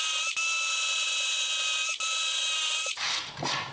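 Cordless drill running steadily with a countersink bit cutting into a scrap wood board, a high whine with two brief dips. It stops about three seconds in, followed by a few short knocks.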